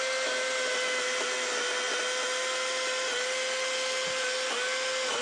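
Greenworks battery-powered electric chainsaw running at full speed with a steady whine. Its pitch dips slightly a couple of times later on as the chain bites into the brush.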